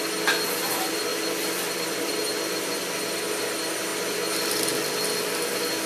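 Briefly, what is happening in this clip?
Clicks and knocks of hands setting up the lathe and coolant hose.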